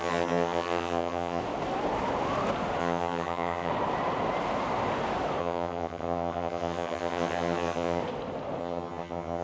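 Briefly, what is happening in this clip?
Gale-force wind howling, with a thin wavering whistle that slowly rises and falls in pitch, over the steady rush of a rough, breaking sea.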